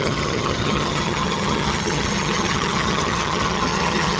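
Farm tractor's diesel engine running steadily while it drags a rear leveling blade through loose soil, its firing heard as a fast, even pulse. It grows slightly louder towards the end.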